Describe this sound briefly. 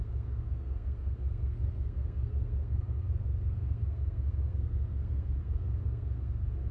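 Tugboat diesel engines running steadily, heard inside the wheelhouse as a low rumble with a fast, even throb.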